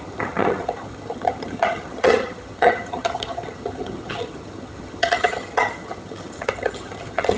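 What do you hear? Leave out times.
Irregular small metallic clicks and taps as a screwdriver turns a screw through a metal camera bracket into a wooden board, with the bracket knocking against the wood as it is handled.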